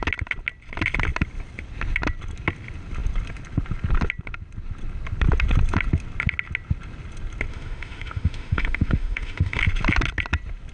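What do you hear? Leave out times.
Mountain bike descending a rocky dirt trail: tyres rolling and crunching over dirt and loose stones, with many sharp clicks and knocks as the bike rattles over rocks.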